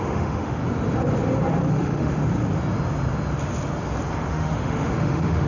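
Steady low background rumble with a hiss over it, vehicle-like noise in a car park, with no distinct events.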